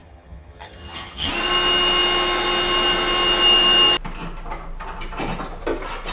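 Cordless drill spinning up and running at a steady speed for nearly three seconds as it bores a half-inch hole through the sheet metal of a car's trunk lid, then stopping abruptly. Light handling knocks come before and after it.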